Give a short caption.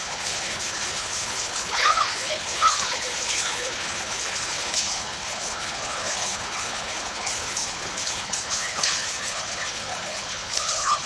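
Wood fire crackling, with irregular sharp pops and faint voices now and then.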